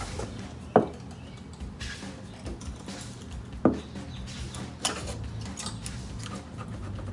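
A thin tool and hands working at the plastic underside of a car's rear spoiler: light scratching with a few sharp clicks, the loudest about half a second in, three and a half seconds in and four and a half seconds in, over a low steady hum.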